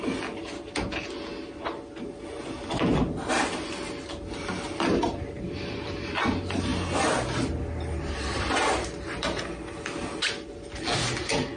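Irregular knocks, clicks and rubbing as rubber weatherstripping is handled, pressed and seated into a car's roof-rail channel, about half a dozen separate knocks, with a faint steady hum beneath.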